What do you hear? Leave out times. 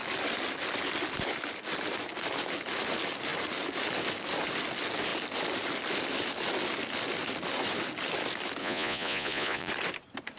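Plastic shrink-wrap on cases of bottled water crinkling and crackling close to the microphone as the cases are carried.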